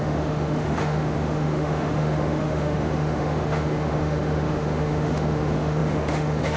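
Friedrich packaged terminal air conditioner running in cool mode with its fan on high: a steady hum. A few short clicks and rattles come near the end.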